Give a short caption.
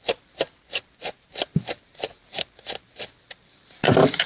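Flat screwdriver turning out the cover screw of a plastic pump pressure-switch housing.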